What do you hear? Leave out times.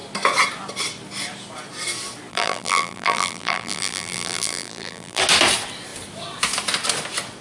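Spoons scraping and clinking against a saucepan as thickened praline candy is scooped out and dropped by spoonfuls. The clinks come irregularly.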